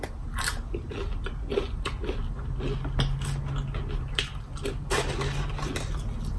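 A person chewing crunchy tortilla chips with cheese dip, a run of many short, sharp crunches. A low steady hum joins from about two and a half seconds in.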